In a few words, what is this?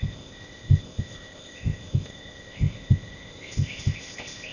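heartbeat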